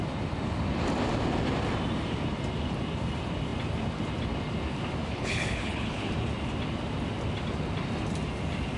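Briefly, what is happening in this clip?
Steady rumble and rush of a Shinkansen bullet train running at speed, heard inside the passenger cabin, with a few brief sharper hisses along the way.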